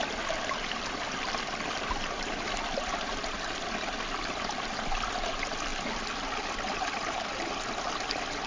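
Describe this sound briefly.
Small bamboo tabletop fountain: water trickling steadily from the bamboo spout onto pebbles in the bowl.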